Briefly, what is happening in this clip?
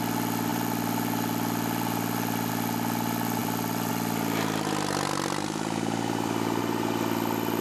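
Carlton stump grinder's engine running steadily just after starting.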